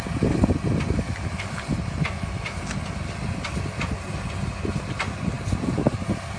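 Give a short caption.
A heavy diesel vehicle's engine idling steadily.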